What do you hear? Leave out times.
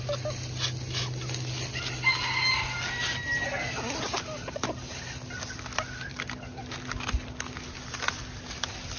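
Backyard chickens clucking.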